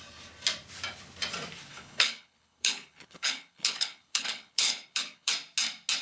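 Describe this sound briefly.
Wood scraping and rubbing on wood in uneven strokes as a spindle hole in a Windsor chair's arm rail is worked and the spindle fitted.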